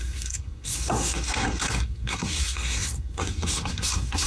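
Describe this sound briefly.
Ink pad dabbed and scraped against paper edges to age them.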